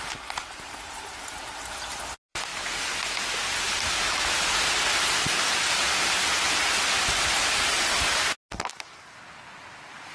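Heavy rain falling, a steady hiss with a few sharp ticks, broken by three brief dropouts; after the last one, near the end, the rain is much lighter.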